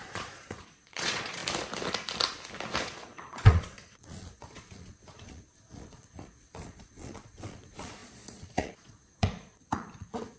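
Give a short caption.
Plastic wrapping crinkling as a piece of guanciale is unwrapped.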